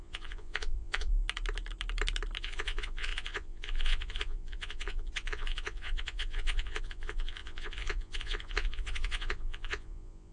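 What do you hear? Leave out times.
Typing on a Mode65 mechanical keyboard with lubed Marshmallow switches, a POM plate and GMK Darling keycaps: a continuous run of key clacks.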